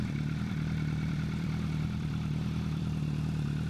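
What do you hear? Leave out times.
MV Agusta F4 1000's inline-four engine idling steadily through a QD "Power Gun" aftermarket exhaust with four dragster-style stainless outlets.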